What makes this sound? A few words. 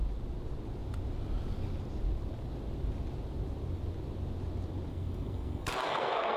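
gunshot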